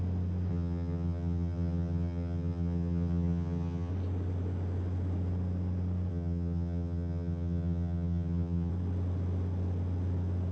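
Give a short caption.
Cabin noise of a Bombardier Dash 8 Q400 turboprop in the climb: the Pratt & Whitney PW150A engine and six-blade propeller just outside the window give a loud, steady, deep drone with rushing air noise behind it.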